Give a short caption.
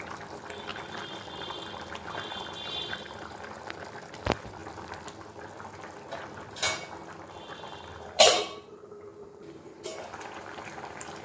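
Fish curry bubbling in a pan on the stove.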